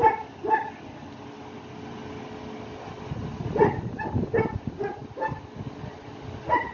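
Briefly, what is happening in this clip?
A dog barking repeatedly in bouts of several quick barks, with a short pause between bouts.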